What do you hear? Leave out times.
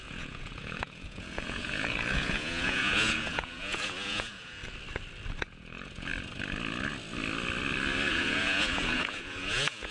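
Off-road racing motorcycle engine revving hard and backing off again and again, its pitch rising and falling with each run through the gears.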